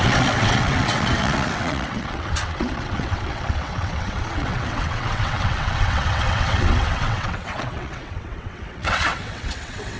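Diesel dump truck engine running steadily while the tipper body is raised and the load of dirt is dumped, with a noisy rush over the engine hum. The engine is louder at the start and again around the middle, and quieter near the end.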